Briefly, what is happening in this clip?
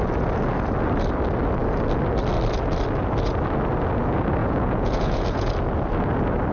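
Wind buffeting the camera microphone in a steady, loud rumble, with scattered short high ticks coming and going.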